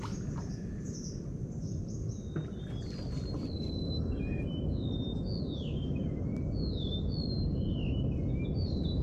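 Birds calling in mangroves: a run of short whistled chirps and sliding notes that grows busier from about two and a half seconds in, over a steady low rumble.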